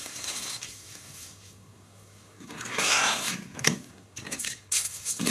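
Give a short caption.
Plastic packaging bag crinkling and rustling as a Plarail toy train is unwrapped, with clicks and knocks of the hard plastic train cars being handled and set on a table.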